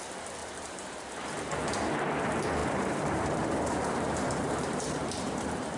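Thunderstorm: heavy rain falling steadily, with a rumble of thunder rising about one and a half seconds in and staying loud for several seconds.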